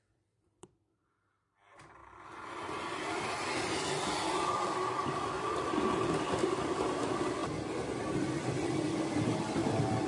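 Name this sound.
model train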